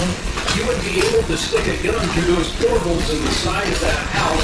Grant Township, Dickinson County, near 2200 Avenue, Abilene, KS, USA - Abilene & Smoky Valley Railroad (Return Trip)
Heading west, returning to the depot in Abilene, after a trip to Enterprise. Riding on an excursion train: inside a 1902 wooden KATY (Missouri-Kansas-Texas Railroad) passenger car, pulled by a 1945 ALCO S-1 diesel engine (former Hutchinson & Northern RR). Host Steve Smethers provides local history. Right mic placed near open window. Stereo mics (Audiotalaia-Primo ECM 172), recorded via Olympus LS-10.